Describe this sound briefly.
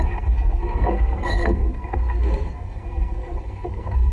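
Wind buffeting the microphone and water washing past the hull of a sailboat under way. Several sharp clicks and knocks from gear on deck sound over it.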